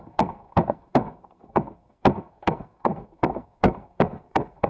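Hammer blows on metal, about three a second in an even rhythm: a small piece of metal, a washer taken from the hood, being beaten straight.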